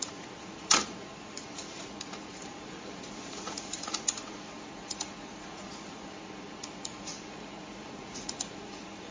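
Scattered, irregular clicks of a computer keyboard and mouse, one louder click about a second in, over a steady faint electrical hum.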